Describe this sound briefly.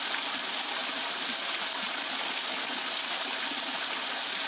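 Thin waterfall pouring and dripping off a rock overhang, splashing onto wet ground and a shallow puddle: a steady, even splashing hiss that does not change.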